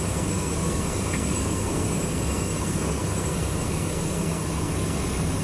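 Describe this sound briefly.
Steady cabin drone of a Socata TBM 910's Pratt & Whitney PT6A turboprop and propeller in the climb: an even low hum with a thin high tone held above it.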